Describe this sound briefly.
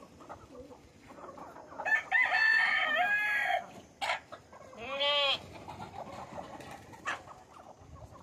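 Chickens clucking around a feed spot.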